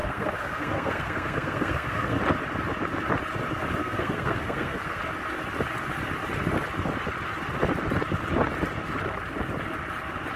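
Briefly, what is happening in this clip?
Wind buffeting the microphone of a camera moving at cycling speed: a steady rushing noise that swells and dips unevenly.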